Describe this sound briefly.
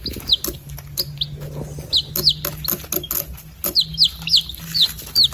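A brooder full of day-old chicks peeping continually.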